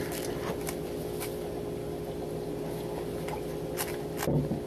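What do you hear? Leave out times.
A person quietly chewing a soft muffin.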